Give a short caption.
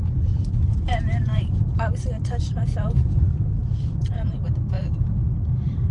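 Steady low rumble of a car's engine and road noise, heard from inside the cabin while driving, with brief bits of quiet voice over it.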